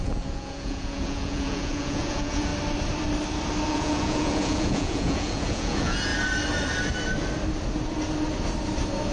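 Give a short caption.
Vande Bharat Express electric trainset rolling past: a steady rumble of wheels on rails with a low hum.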